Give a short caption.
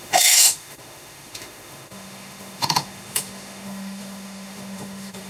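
Kitchen handling sounds as ingredients go into a Nutribullet blender cup.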